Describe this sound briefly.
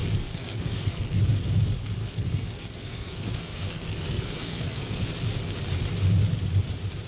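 Heavy cloudburst rain drumming on a moving car's windscreen and roof, heard from inside the cabin as a steady loud hiss.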